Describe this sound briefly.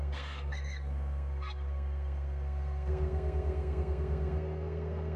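Bobcat S185 skid-steer's diesel engine running steadily.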